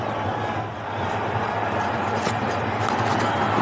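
Steady stadium crowd noise with a single sharp crack of a cricket bat hitting the ball about three seconds in: the ball taken off the top edge.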